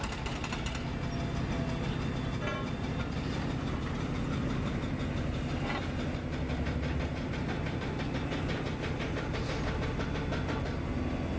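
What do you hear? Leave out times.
Hydraulic breaker on an excavator hammering concrete in a fast, steady rattle, over diesel excavator engines running.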